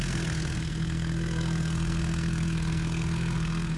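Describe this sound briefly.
Exotic car engine being revved.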